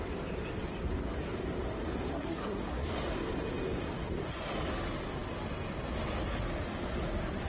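Street traffic noise: a white Mercedes Sprinter van's engine runs as it creeps across the junction toward the microphone, with wind buffeting the microphone throughout.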